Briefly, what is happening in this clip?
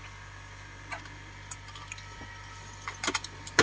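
Steady low hum inside a small propeller plane's cabin, with scattered sharp clicks and knocks.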